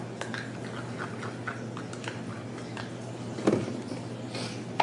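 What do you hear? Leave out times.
A few sharp knocks and light clatter of small plastic containers being handled and set down on a wooden table.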